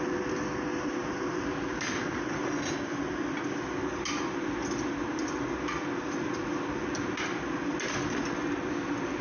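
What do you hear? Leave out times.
Steady whir of the coal forge's air blower feeding the fire while iron heats toward welding heat, with scattered clinks and scrapes of a steel poker and tongs in the coals.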